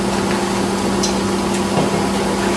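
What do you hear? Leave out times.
Pots of soup and pasta water simmering on an electric stovetop under a steady low hum and hiss.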